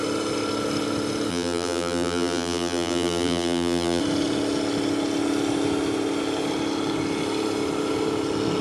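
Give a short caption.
Steady engine drone of a passing container ship, a deep hum with a few held tones.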